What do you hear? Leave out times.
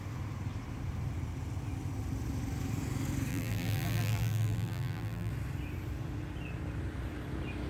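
Road traffic passing close by: motorcycles and cars going past one after another, each swelling and fading over a low running rumble.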